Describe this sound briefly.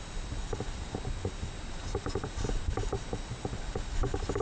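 Irregular clusters of short clicks and crunches as an angler works a fish on the ice, with the reel turning and boots and knees shifting on packed snow. A low wind rumble on the microphone runs underneath.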